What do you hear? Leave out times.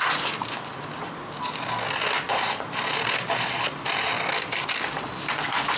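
Scissors cutting through a sheet of printer paper: a long run of uneven snips.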